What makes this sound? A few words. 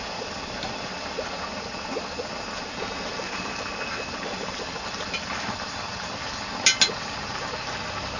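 rooster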